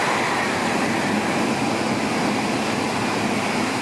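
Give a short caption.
E5-series Shinkansen passing through the station at speed.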